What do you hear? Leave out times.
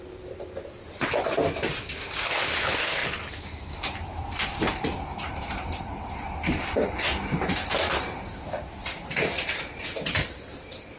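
Kittens scrabbling and climbing over a fabric cat bed make faint scattered taps and rustles of paws and claws on fabric.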